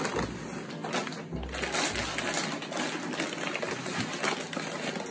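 Dense rapid clicking and rustling, with a few dull thumps in the first half.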